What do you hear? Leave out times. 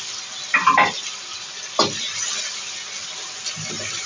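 Potato and tomato slices frying in a pan with a faint steady sizzle, while a wooden spoon stirs them and knocks against the pan.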